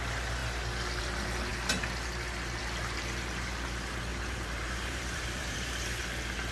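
Chicken pieces deep-frying in a deep pot of hot oil, a steady bubbling sizzle, with a single sharp click about one and a half seconds in.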